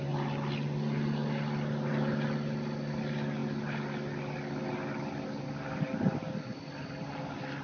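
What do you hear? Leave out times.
Airplane flying over the storm area.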